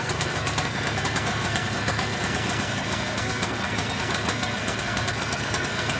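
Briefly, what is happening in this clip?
After a few faint clicks.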